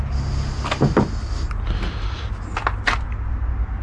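Handling noise from fibreglass repair work with a resin brush and fibreglass mat: a soft rustle for about two seconds, then a few light clicks and knocks, over a steady low rumble.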